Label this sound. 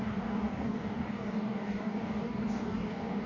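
subway train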